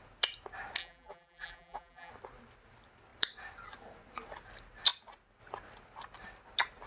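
Close-miked mouth sounds of a person eating braised meat by hand: wet chewing and lip smacks with irregular sharp clicks every second or so.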